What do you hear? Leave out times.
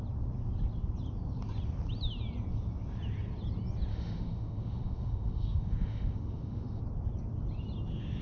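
Several birds chirping and calling: a busy run of short, quick rising and falling calls, over a steady low rumble.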